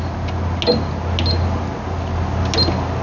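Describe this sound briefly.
Janome 3160 computerized sewing machine's keypad beeping as its stitch-selection keys are pressed.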